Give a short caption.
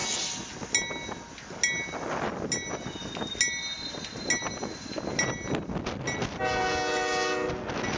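Multi-note air horn of an approaching CSX diesel freight locomotive.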